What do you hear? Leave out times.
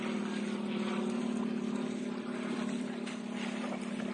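A small engine running steadily, a constant low drone.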